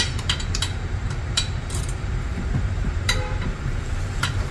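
Sharp metallic clicks and clinks as rear brake pads and their hardware are handled and seated in a Subaru Outback's rear caliper bracket, about seven over the few seconds. One clink a little past the middle rings briefly.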